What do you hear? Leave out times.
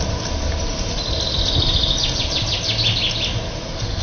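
LGB G-scale model train of Rhaetian Railway cars running round a garden-railway loop.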